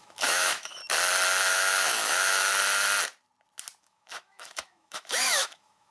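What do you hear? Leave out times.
Interskol 14.4 V Li-ion cordless drill/driver motor running in trigger bursts.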